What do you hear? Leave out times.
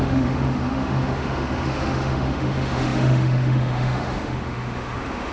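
A large road vehicle's engine running with a steady low hum.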